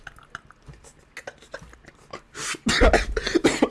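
A man laughing hard: short breathy puffs at first, then a loud burst of laughter about three seconds in, with a low thump at its start as he covers his mouth.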